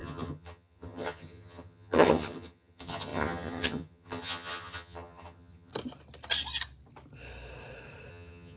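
Metal fork clinking and scraping against a pan in a string of irregular knocks and scrapes.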